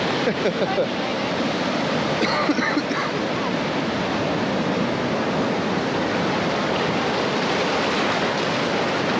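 Ocean surf breaking and washing up a sandy beach, a steady rushing noise.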